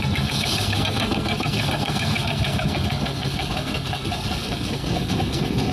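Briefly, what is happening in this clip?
A small fishing boat's engine running with a fast, even beat.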